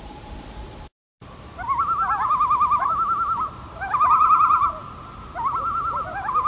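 Common loons giving tremolo calls: fast, wavering calls with more than one voice overlapping, coming in three runs starting about two seconds in.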